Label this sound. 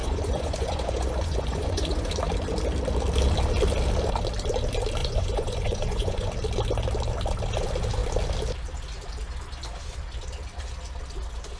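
boiling pot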